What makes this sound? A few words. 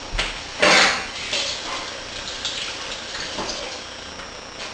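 kitchen utensils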